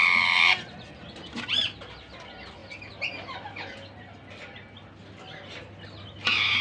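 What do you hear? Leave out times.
Indian ringneck parakeets calling.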